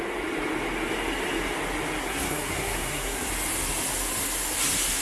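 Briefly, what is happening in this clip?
ScotRail Class 170 Turbostar diesel multiple unit departing.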